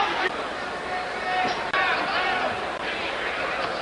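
Boxing-arena crowd noise: a steady murmur of many spectators' voices, with a few voices briefly standing out.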